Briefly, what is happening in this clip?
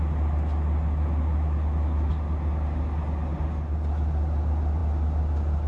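Boeing 737-800 cabin noise at cruise: a steady rumble of airflow and engines.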